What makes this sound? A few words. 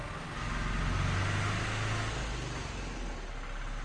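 motor vehicle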